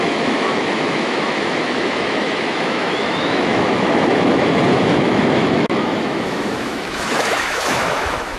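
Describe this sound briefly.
Ocean surf washing up the sand.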